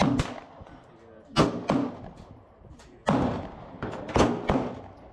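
Handgun shots on a shooting range: four loud, sharp shots about a second and a half apart, with quieter shots in between. Each shot trails a short echo.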